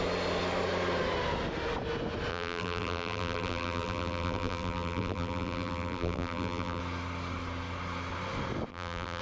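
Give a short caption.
Ventrac 4500Z compact tractor with a KX480 snowblower running steadily while clearing snow.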